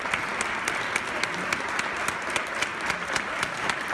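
Audience applauding, with one pair of hands close by clapping steadily, a few claps a second, over the general clapping.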